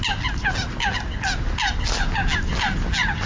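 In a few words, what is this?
footsteps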